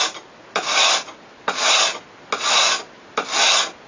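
A wide A2 steel blade stroked repeatedly across a Norton coarse India sharpening stone, about one rasping stroke a second, each starting with a short click as the edge meets the stone: honing a 30-degree bevel on the coarse grit.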